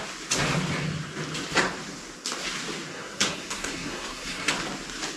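Footsteps on a gritty, rubble-strewn dirt floor: irregular crunching steps about one a second, the last one the loudest.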